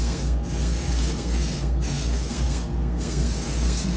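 Aerosol disinfectant spray can hissing in four long bursts, with short breaks between them about once a second, as a bed is being sanitized.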